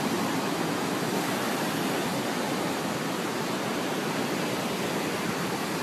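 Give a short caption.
Ocean surf washing over the sand: a steady rushing hiss of waves.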